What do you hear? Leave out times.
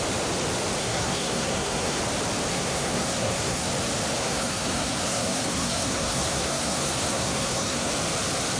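Loud, steady rush of a fast, muddy stream pouring over rocks in rapids and small falls.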